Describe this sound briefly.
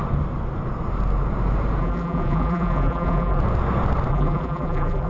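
Articulated truck's engine and road noise heard inside the cab: a steady low rumble that swells slightly now and then as it drives on.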